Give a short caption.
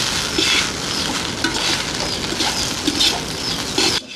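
Steel spatula stirring and scraping cooked rice and carrot around an iron kadai in repeated strokes, over a light frying sizzle.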